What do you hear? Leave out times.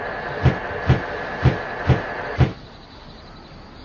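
Online video slot's reels spinning with a faint steady whir.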